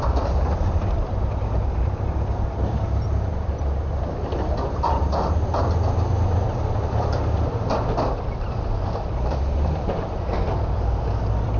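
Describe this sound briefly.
Heavy diesel earthmoving machinery, wheel loader and dump trucks, running with a low engine rumble that rises and falls as they work.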